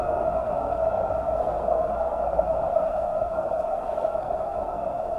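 Fixed-spool fishing reel whirring as its handle is cranked steadily to wind line in on a feeder rod, an even, unbroken hum.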